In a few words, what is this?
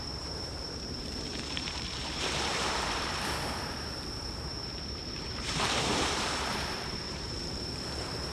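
waves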